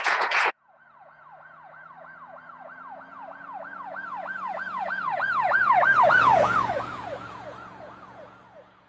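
Clapping cuts off about half a second in. An emergency vehicle siren in fast yelp mode then swells closer with about four wails a second and an engine hum beneath. Near the middle it drops in pitch as it passes, then fades away.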